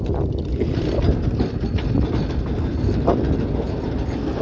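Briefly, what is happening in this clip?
Strong storm wind buffeting the microphone: a steady low rumble with no distinct strokes.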